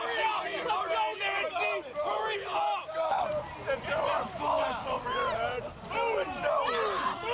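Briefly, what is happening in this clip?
A group of people shouting and yelling at once, with many voices overlapping loudly and no clear words.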